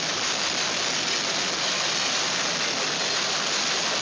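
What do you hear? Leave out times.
Freight cars (gondolas, covered hoppers and tank cars) rolling past close by on the rails: a loud, steady rush of wheel and rail noise.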